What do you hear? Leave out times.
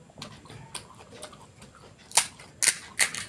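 Crisp fried panipuri (golgappa) shells crunching and crackling as they are cracked open and bitten.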